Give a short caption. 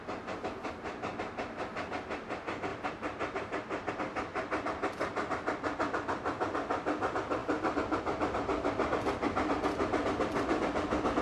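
Steam locomotive working, its exhaust a rapid rhythmic chuffing with hiss, growing steadily louder as it approaches.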